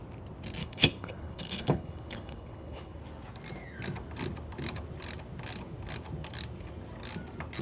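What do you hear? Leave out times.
Hand socket ratchet clicking as the bolts holding an upper engine steady are undone, among scattered metal clicks and clinks of parts.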